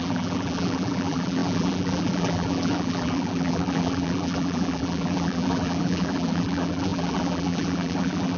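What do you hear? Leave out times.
Weima industrial shredder running steadily under load as it shreds clothing and textiles: a continuous low drone of motor and rotor, even throughout, with no distinct impacts.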